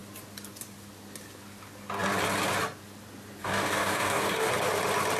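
Elna L4 four-thread overlocker running as it stitches over a seam in two layers of sweatshirt fabric. A short burst comes about two seconds in, then a longer, steady run starts about a second later. Before the first burst there are faint clicks of the fabric being handled.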